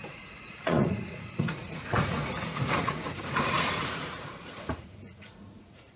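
Oven door opened with a loud metallic clang about half a second in. A loaded metal baking tray then clatters and scrapes as it is slid onto the oven rack, ending with a last knock.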